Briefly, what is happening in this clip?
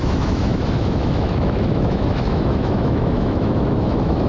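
Steady, loud wind rushing over a camera microphone mounted on the bonnet of a moving car, with road rumble underneath.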